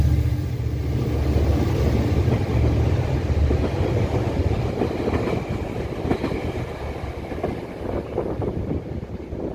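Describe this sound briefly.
An EXO commuter train passes.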